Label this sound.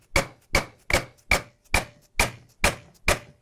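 hammer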